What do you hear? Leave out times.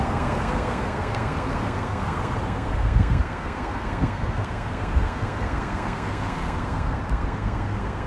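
Road traffic passing along a city street.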